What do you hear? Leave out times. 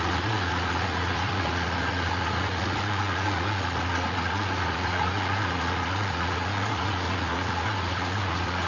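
Hotpoint NSWR843C washing machine filling with water: a steady electrical hum from the inlet valve under the rush of water into the drum.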